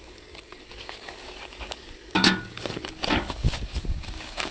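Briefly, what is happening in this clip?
Red paper wrapping being snipped with scissors and pulled open: crinkling, rustling and scattered clicks.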